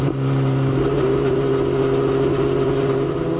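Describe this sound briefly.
BMW S1000XR's inline-four engine running under way.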